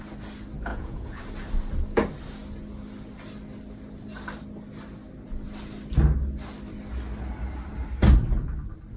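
Rubber squeegee drawn over a wet window pane, with three louder dull knocks and bumps against the glass and frame, about two, six and eight and a half seconds in. A faint steady hum lies underneath.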